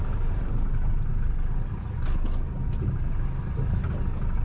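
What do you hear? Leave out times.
Small fishing boat under way: a steady low engine rumble mixed with wind and water noise, swelling and easing in loudness.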